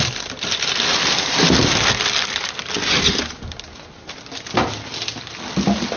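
Plastic wrapping crinkling and rustling around a stainless steel litter pan as it is handled, for about three and a half seconds. After that it goes quieter, with a few short knocks.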